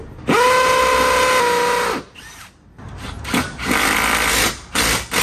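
Cordless drill working into a stucco wall to fix a mounting bracket, its motor whining steadily for about a second and a half. After a pause come a shorter run and two quick bursts near the end.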